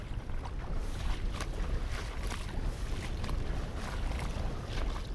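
Wind buffeting the microphone, a steady low rumble, with scattered short clicks over it.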